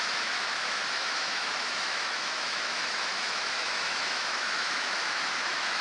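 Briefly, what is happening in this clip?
Rain falling steadily, a loud, even hiss without a break.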